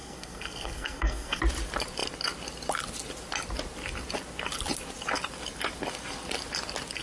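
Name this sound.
chewing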